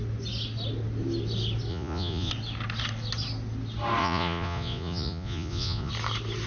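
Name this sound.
bird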